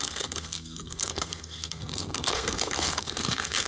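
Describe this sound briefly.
Plastic wrapper of a 1991-92 Score hockey card pack crinkling as it is picked out of the box and torn open.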